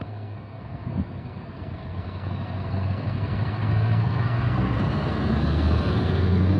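Scania truck tractor unit's diesel engine running as the truck pulls out and drives past close by. It grows louder over the first few seconds and stays loud through the pass.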